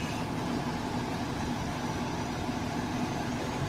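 Truck-mounted mobile crane's diesel engine running steadily as the crane hoists a bundle of scaffolding tubes.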